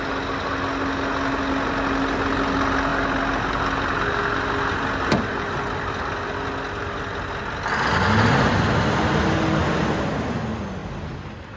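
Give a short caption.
Scania R620's V8 diesel engine idling.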